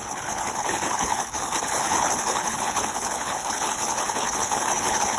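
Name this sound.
metal tacks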